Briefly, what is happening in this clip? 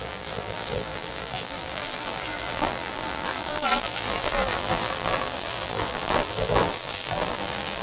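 Dry split leaf strips rustling and crackling as hands sort and gather them into a broom bundle.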